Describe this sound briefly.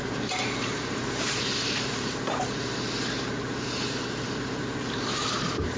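Steady low hum of room tone with a few soft knocks and faint rustling.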